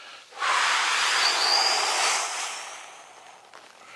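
A man's long, loud exhale, a breathy rush beginning about half a second in and fading away over the next three seconds. It is breathed out into the effort of a strap-assisted leg stretch.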